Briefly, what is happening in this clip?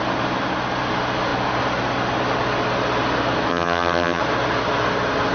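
Merlo MultiFarmer 40.9CS telehandler's 156 hp engine running under load while pulling a four-furrow plough.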